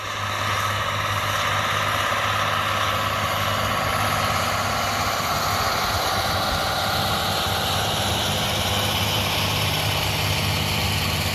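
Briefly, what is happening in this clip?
Agco Allis 9785 tractor running steadily as it pulls a 16-row corn planter.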